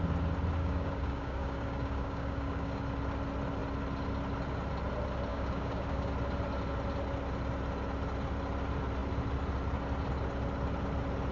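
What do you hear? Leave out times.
Mack Granite truck's diesel engine running steadily.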